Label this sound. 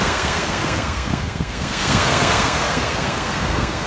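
ocean waves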